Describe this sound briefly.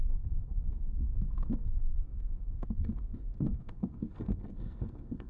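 Irregular knocks and clatter of handling on a plastic kayak, over a steady low rumble.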